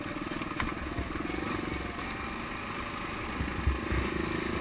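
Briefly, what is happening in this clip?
Suzuki DR200 single-cylinder four-stroke engine running as the dual-sport bike rides a rough dirt track, its pitch rising and falling with the throttle.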